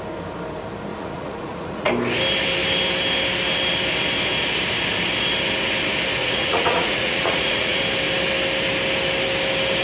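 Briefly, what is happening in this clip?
Table saw ripping a 1-inch-thick maple board with a Forrest Woodworker blade.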